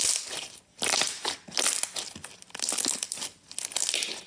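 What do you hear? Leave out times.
Glittery slime being poked, stretched and squeezed by hand, giving a dense run of sticky crackles and pops.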